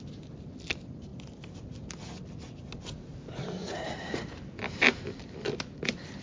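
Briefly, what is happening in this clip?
Scattered crinkles, light taps and rustling of self-adhesive flashing tape being handled and pressed down onto house wrap by hand.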